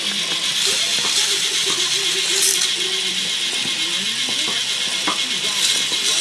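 Home-built toy roller coaster made from construction-set rods and plastic track running: a steady mechanical whir and rattle with a couple of sharp clicks, about three seconds apart.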